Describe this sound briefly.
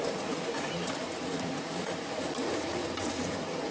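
A plastic lining is peeled and rustled off a cornstarch-dusted marshmallow slab on a steel tray. Scattered light clicks and taps against the metal tray run through it, with the sharpest one late on.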